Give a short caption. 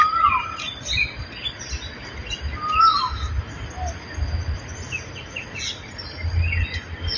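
Several birds calling and chirping.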